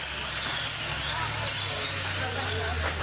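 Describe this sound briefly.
Electric 1/10-scale RC off-road buggies and trucks racing on a dirt track: many short motor whines rising and falling as the cars accelerate and brake, over a steady hiss.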